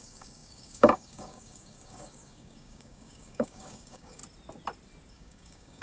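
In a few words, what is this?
cleaver chopping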